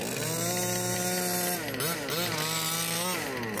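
Small two-stroke engine of a gas-powered RC Baja car revving up and holding a steady high note on throttle, dropping off about halfway through, then climbing and holding again before easing off near the end.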